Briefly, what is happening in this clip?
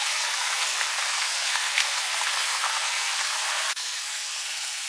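Water running in a small, shallow stream channel, a steady trickling rush.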